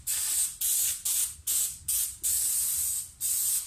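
Hose-fed spray gun spraying clear glue onto a laminate sheet in short bursts of spray, about two a second, as the trigger is pulled and released.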